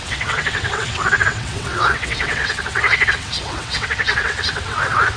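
Frogs croaking: a series of quick, rattling calls one after another, over a faint outdoor hiss.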